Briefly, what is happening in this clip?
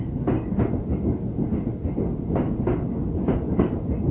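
Electric commuter train running past close by: a steady rumble of wheels on rail, with many sharp clicks and knocks as the wheels cross rail joints.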